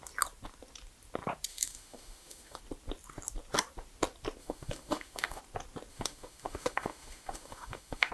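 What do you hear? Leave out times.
Close-miked eating: bites and chewing of desserts with crisp crunches, a dense, irregular run of small clicks and crackles.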